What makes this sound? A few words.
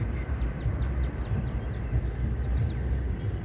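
bird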